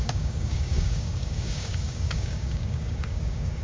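Steady low rumble of a car's cabin, with a few faint soft clicks of someone chewing a fry.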